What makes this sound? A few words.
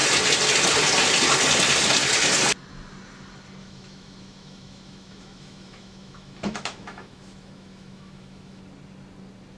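shower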